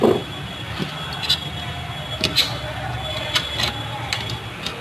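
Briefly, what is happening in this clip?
Surgical blade scraping and prying at the Apple logo set into an iPhone 6s aluminium back housing: faint rubbing broken by a few sharp clicks and taps.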